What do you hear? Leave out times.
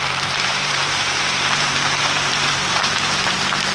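Large wooden building burning fully involved: dense crackling and popping over a steady hiss.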